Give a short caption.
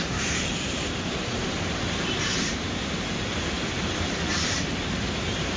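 Automatic apple tray-packing machine with vacuum suction-cup heads running steadily.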